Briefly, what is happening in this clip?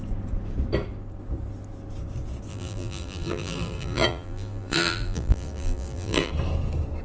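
Hands sprinkling a dry spice mix over raw chicken breasts and rubbing it in, soft rustling and rubbing over a faint steady hum.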